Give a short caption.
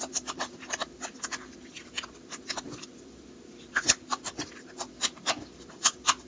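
Slime being kneaded and squished by hand against a granite countertop as extra water is worked into it: an irregular run of small wet clicks and pops.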